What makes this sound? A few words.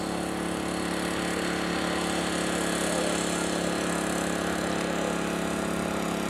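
engine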